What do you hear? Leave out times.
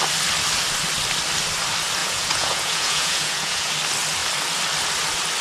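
Chips deep-frying in hot oil in a metal wok.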